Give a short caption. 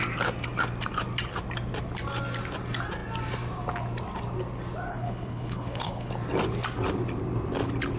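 Chewing and biting food, with many scattered light clicks and a steady low hum underneath.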